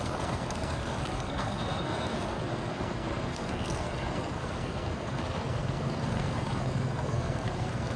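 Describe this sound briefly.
Steady rolling rumble of suitcase wheels on concrete pavement.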